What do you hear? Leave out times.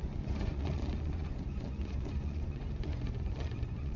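An off-road four-by-four's engine and tyres on a gravel dirt road, heard from inside the cab.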